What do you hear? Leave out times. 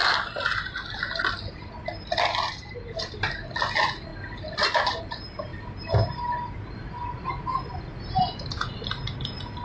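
Ice cubes clattering and clinking as a metal scoop digs into a cooler box of ice and tips it into a plastic cup.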